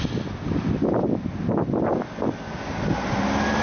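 Road traffic: car engines and tyres passing on a busy road, with a few swells of passing vehicles and a steady engine hum near the end.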